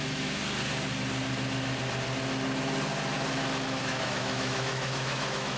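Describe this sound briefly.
Gravely zero-turn riding mower's engine running steadily under load as it mows thick lawn grass.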